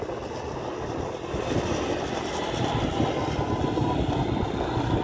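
Small quad bike (ATV) engine running as the bike is ridden across a dirt course, over a rough low rumble.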